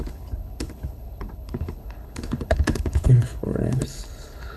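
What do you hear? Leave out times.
Computer keyboard being typed on, fast runs of key clicks broken by short pauses.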